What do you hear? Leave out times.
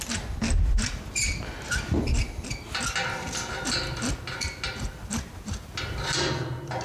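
Irregular clanks and clicks of steel exhaust tubing and a locking clamp, metal knocking on metal as the clamp is set and locked onto the pipe.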